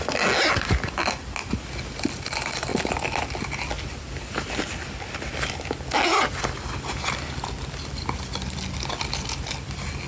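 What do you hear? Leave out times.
Handling sounds from silicone pop-it toys and sequin confetti.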